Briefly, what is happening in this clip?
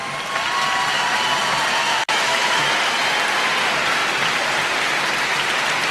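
Large crowd applauding in an arena.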